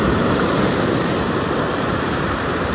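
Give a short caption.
Steady wind rushing across the microphone over the continuous wash of surf breaking on a beach.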